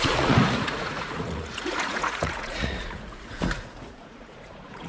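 Kayak running fast river rapids: rushing, splashing water, loudest in the first second or so and easing off after the middle, with a few sharp knocks.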